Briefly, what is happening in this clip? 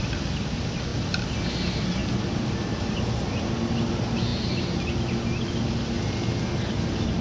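Wind on the microphone over a steady outdoor background rumble.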